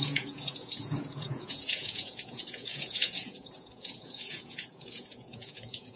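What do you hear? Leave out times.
White mustard seeds sizzling in hot cooking oil, with a steady hiss and many small irregular pops and crackles: the tempering (phoron) stage, as the seeds heat up.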